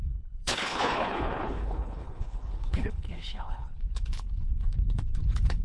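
A single hunting gunshot about half a second in, its echo rolling off over the next second, fired at a whitetail buck from a tree stand. Scattered sharp clicks and knocks follow.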